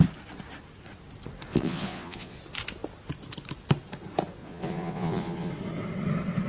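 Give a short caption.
Hands handling a cardboard shipping box: three stretches of scraping and rubbing against the cardboard, with scattered clicks and taps in between.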